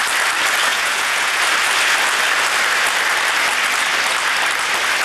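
A group of onlookers applauding, a dense steady patter of clapping.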